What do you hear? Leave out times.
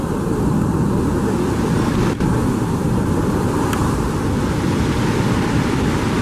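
Heavy ocean surf surging and breaking against layered coastal rocks, with wind on the microphone.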